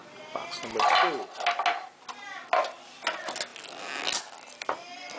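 Hard plastic clicking and tapping, several sharp clicks scattered through, as a plastic card case or package is handled and worked at, over background voices.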